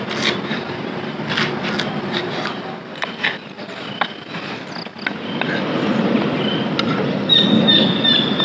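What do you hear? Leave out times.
A folding knife slicing a red chili on a small wooden board.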